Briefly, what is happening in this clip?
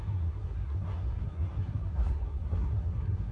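Passenger train carriage rolling out of a station, heard from inside: a steady low rumble with a few sharp, unevenly spaced clacks of the wheels over rail joints and points.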